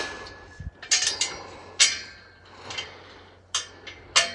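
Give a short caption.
Sharp metallic clinks and knocks, a dozen or so irregular strikes, several with a brief ring, from a steel pipe-panel livestock gate and its latch being handled.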